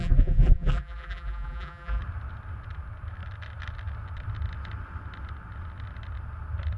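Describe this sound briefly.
Wind rushing over the camera microphone in paraglider flight: a steady rush with low gusting rumble that rises and falls.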